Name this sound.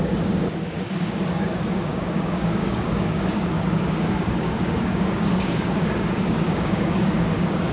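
shopping cart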